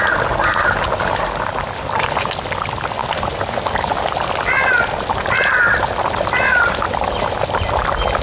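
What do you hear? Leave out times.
A pot of mutton curry bubbling as it simmers, with a crow cawing several times.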